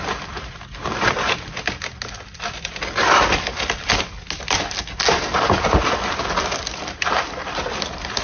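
A dahlia tuber clump being twisted and pulled apart by hand, so that dry roots and old stems crackle and snap and loose soil rustles onto cardboard. A few sharper cracks come about three and a half and five seconds in.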